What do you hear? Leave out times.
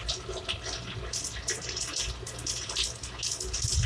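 Rain falling: faint, irregular patter of drops, with single drips ticking sharply here and there.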